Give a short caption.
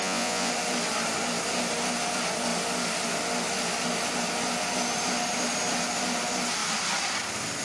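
Small petrol engine driving a chaff cutter (grass chopper) running steadily at speed.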